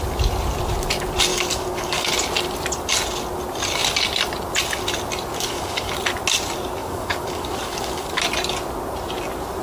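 Garden rake scraping and chopping through loose forest dirt and debris in irregular strokes. The strokes trail off about eight and a half seconds in.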